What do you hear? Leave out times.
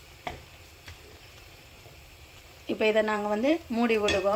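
Wooden spatula stirring liver, onion and tomato in a nonstick frying pan over a steady faint sizzle, with irregular sharp knocks and scrapes of the spatula against the pan.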